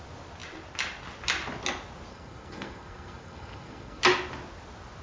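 One-handed quick-release bar clamp being tightened onto a wooden table frame to hold its re-glued joints. The trigger gives a handful of short, sharp clicks at irregular intervals, the loudest about three and a half seconds in.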